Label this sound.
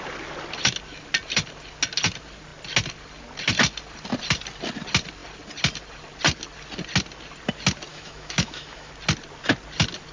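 Geiger counter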